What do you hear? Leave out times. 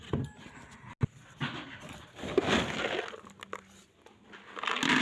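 Dry cattle feed pellets scooped by hand from a woven plastic sack and poured into a plastic bucket: a few knocks.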